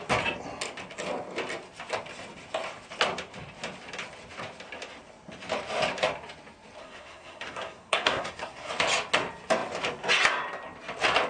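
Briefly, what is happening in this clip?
Irregular clinks, knocks and scraping as a faucet and its flexible supply hose and fittings are handled against a thin stainless steel sink while the faucet is mounted.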